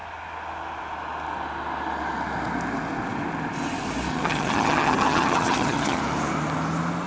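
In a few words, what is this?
car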